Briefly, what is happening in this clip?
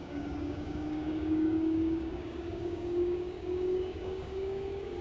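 Meitetsu 5000 series train heard from inside the car, its traction motors whining under field chopper control.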